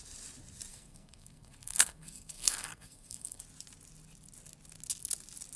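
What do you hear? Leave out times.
Dry soap curls being crushed and broken: irregular crispy crunches and crackles, some loud and clustered, with quieter stretches between.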